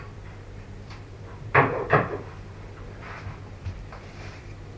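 Two sharp knocks a few tenths of a second apart, about two seconds in, as small metal model-engine parts are handled and set down on a hard worktop, followed by fainter handling noise.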